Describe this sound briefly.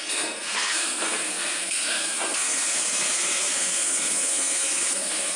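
Factory floor din: a steady noise of machinery running, with scattered metal clinks and knocks.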